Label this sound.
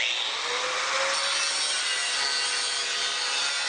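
angle grinder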